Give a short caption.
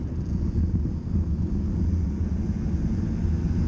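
Racing kart engine heard from on board at full race speed. Its pitch climbs and varies.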